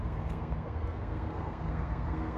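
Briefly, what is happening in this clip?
Road traffic.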